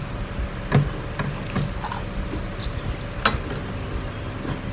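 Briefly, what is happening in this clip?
Close-miked eating sounds: chewing and mouth noises, with scattered short clicks of a spoon and fingers against plates.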